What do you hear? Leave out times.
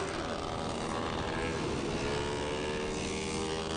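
Many motorcycle engines running together in a large group ride. One engine note holds steady.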